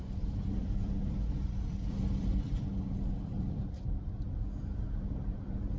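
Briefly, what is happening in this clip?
Steady road and engine rumble inside a moving car's cabin, with a low, even hum.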